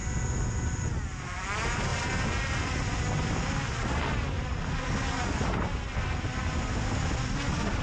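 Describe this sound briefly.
Drone's motors and propellers whining steadily over a heavy low rumble.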